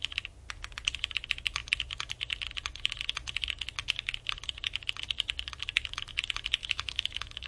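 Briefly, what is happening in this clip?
Fast typing on a Bakeneko60 60% mechanical keyboard with an aluminum plate, lubed and filmed Cherry Hyperglide Black linear switches, Cherry-profile keycaps and a polyfill case dampener.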